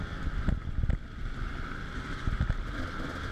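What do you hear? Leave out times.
KTM 300 EXC two-stroke engine revving up and down as the dirt bike is ridden hard over rough cross-country track, with repeated rattles and knocks over the bumps.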